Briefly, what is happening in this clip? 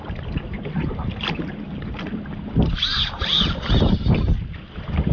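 Wind buffeting the microphone on a small boat.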